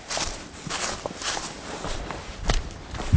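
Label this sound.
footsteps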